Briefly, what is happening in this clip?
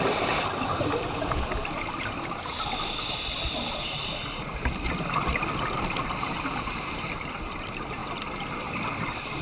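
Underwater sound of scuba divers breathing through their regulators.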